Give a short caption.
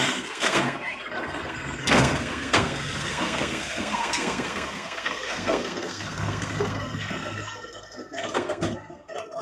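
Sonalika 750 tractor's diesel engine running as it pulls its emptied tipping trailer away over loose soil, under a steady rushing noise.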